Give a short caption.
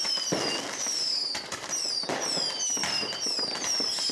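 Fireworks and firecrackers going off densely, one bang and crackle on top of another with no pause.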